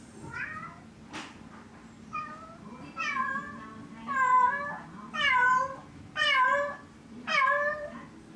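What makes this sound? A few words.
cat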